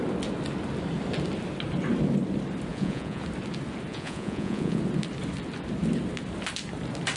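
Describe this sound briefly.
Thunderstorm: steady rain with many sharp raindrop taps, under rolling thunder that rumbles and swells several times.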